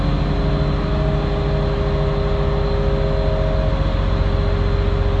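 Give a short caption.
John Deere crawler dozer's diesel engine running steadily under hydraulic load as the tile plow is raised and lowered, with a few held tones that step up and down in pitch as the hydraulic levers are worked.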